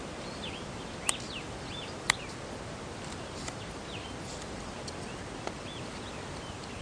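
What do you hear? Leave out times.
Fixed-blade knife whittling a small wooden stick.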